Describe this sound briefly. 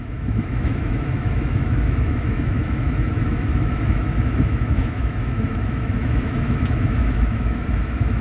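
Steady low rumble of engine and airflow inside a small private jet's cabin as it lands and rolls out along the runway.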